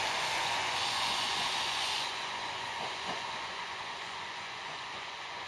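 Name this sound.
diesel railcar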